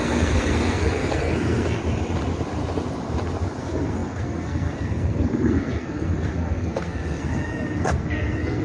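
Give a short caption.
Street ambience: traffic on a city street under a fluctuating rumble of wind on the microphone.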